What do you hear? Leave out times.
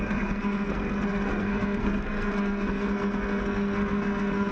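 Stock Zenoah G260 PUM two-stroke gas engine of an RC crackerbox boat running steadily at high revs, heard close up from on board, its pitch holding nearly level with only slight wavers.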